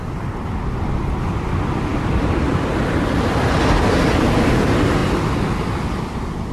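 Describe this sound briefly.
Ocean surf.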